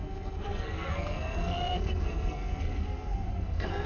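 Traxxas RC car's motor whining, its pitch rising as the car speeds up, over a heavy low rumble of wind and road vibration on the car-mounted camera.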